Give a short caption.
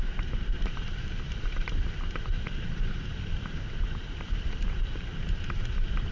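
A mountain bike on the move: wind rumbling on the microphone, with a constant crackle and rattle from the ride.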